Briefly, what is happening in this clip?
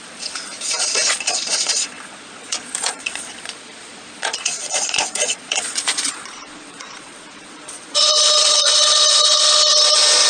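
Scattered sharp taps and clicks of marking tools, a scribe and a height gauge, handled on a surface plate.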